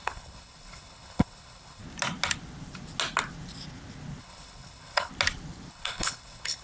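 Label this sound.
dissecting instruments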